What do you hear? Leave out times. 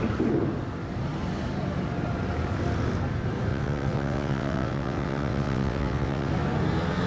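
Honda VTR250's V-twin engine revving up and down as the motorcycle accelerates, brakes and turns tightly through a gymkhana course, its pitch rising and falling again and again.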